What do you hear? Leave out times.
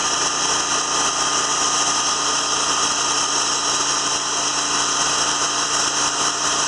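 TimberKing 2000 band sawmill sawing through an eastern white pine log: the engine-driven band blade runs steadily under load.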